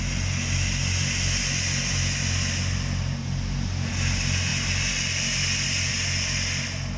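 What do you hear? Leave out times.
Norfolk and Western Class J 611 steam locomotive moving at a crawl with its cylinder cocks open, blowing long hissing blasts of steam, one per piston stroke.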